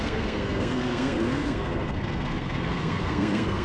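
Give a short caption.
Older enduro motorcycle engine under way on a dirt track, its pitch climbing and falling again and again as the throttle is opened and closed through the corners and gears.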